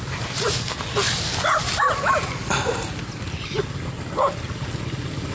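A pig giving short, pitched grunts while rooting in mud, about half a dozen over a few seconds, the loudest in a quick cluster about one and a half seconds in.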